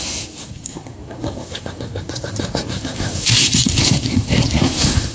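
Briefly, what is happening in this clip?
Rustling and crinkling noise as a hand and a puppy move against the nylon floor and mesh of a soft-sided playpen. It comes in stretches.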